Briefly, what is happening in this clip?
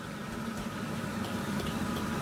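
Restaurant wok station at full fire: the gas wok burner runs with noodles sizzling in the wok, and a ladle scrapes and knocks against the pan now and then.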